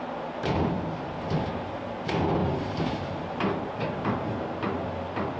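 Steel hood of a 1938 Ford being pushed down onto its latch: two sharp metal thumps about a second and a half apart, the second the loudest, then a few lighter knocks.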